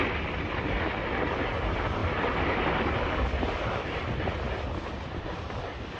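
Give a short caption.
Skis sliding and scraping over packed snow during a downhill run, with wind rushing over the microphone.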